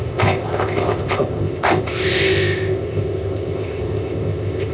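Light plastic clicks as an LED backlight strip is pressed into a TV's plastic back chassis: two sharp clicks about a second and a half apart with a short scrape after the second, over a steady low hum.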